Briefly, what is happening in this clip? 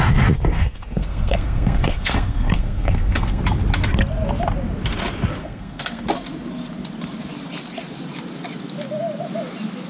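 A dog eating dry kibble and cucumber slices from a stainless-steel bowl.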